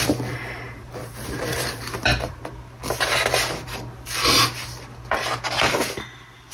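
Pages of a large glossy softcover catalog being turned by hand: a series of short papery swishes and rustles, the loudest about four seconds in.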